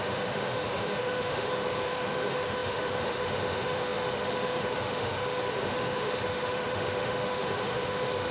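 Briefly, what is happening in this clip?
Vacuum cleaner running steadily with a constant whine, its hose nozzle at a woodpile sucking in wasps from their nest.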